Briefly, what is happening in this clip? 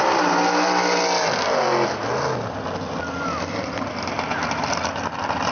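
Drag racing cars' engines idling at the starting line.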